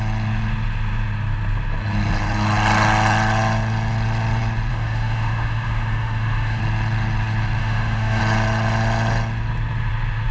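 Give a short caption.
A vehicle engine running continuously, its pitch rising and falling as the vehicle speeds up and slows. Several brief, louder rushes of noise come over it.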